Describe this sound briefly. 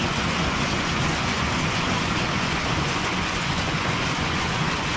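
Hail mixed with rain pelting a wooden deck and yard, a steady, dense patter that does not let up.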